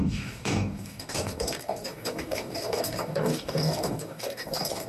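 Hammer blows on a chisel cutting into a brick wall: two sharp strikes about half a second apart near the start, then lighter, quicker tapping. The workers are opening holes under the concrete roof slab to seat the lifting jacks.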